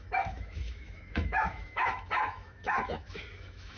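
A dog barking in the background: a string of about six short barks.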